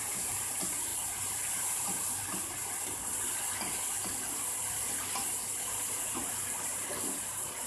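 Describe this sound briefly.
Chicken, leek and pumpkin sizzling steadily in a hot frying pan as they are stir-fried, with small clicks and scrapes of the utensils against the pan.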